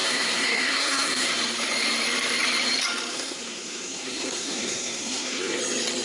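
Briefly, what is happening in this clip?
Band saw running steadily and cutting through a 1-3/8 inch wooden closet rod to slice off a plug under half an inch thick.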